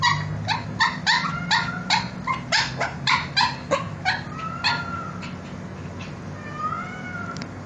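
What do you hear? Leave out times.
Small dogs, a Pekingese and a Chihuahua, yipping.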